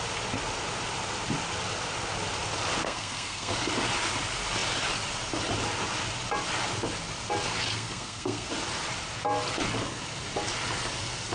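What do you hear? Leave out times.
Wooden spatula stirring cauliflower florets and potatoes through a steel kadai, scraping and knocking against the pan at irregular moments over a steady sizzle of frying masala.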